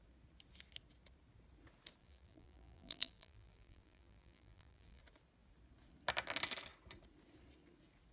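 Small parts of an N scale model locomotive handled between the fingers: the split metal frame with its contact strips and a plastic fuel tank giving scattered light clicks and taps, with a brief burst of rattling clicks about six seconds in.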